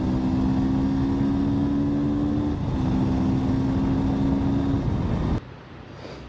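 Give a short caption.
Motorcycle engine accelerating hard.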